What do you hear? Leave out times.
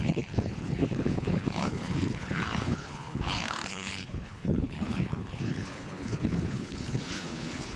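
Several motocross dirt bikes racing around the track, their engines revving up and down in overlapping rises and falls.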